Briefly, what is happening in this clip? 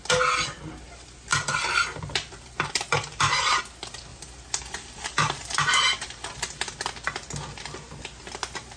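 A kitchen utensil clinking and scraping against a pan and dishes in irregular, sharp knocks and short scrapes, as the fried egg-battered fish is handled.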